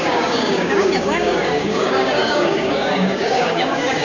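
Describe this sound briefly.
Overlapping chatter of many people talking at once in a crowded hall.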